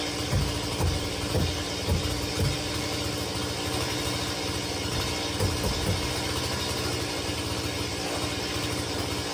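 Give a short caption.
Wooden knocks and thumps as rough-sawn floor planks are handled and set down on log joists.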